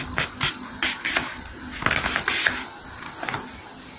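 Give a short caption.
Sheet of origami paper being handled and folded close to the microphone: clusters of crisp crackles and taps as it is bent and creased.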